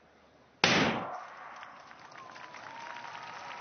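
Starting gun firing for a 200 m sprint start about a second in: one sharp crack that rings on and fades over about half a second, followed by low background noise that slowly builds.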